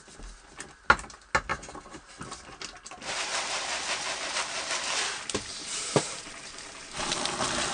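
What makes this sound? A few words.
frying pan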